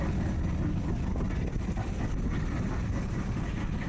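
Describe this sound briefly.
Engine of a homebuilt paddle-wheel boat running steadily, turning the paddle wheels through a belt and gear drive for the first time.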